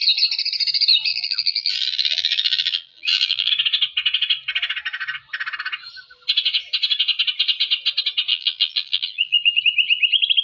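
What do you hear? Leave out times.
White-rumped shama (murai batu) singing.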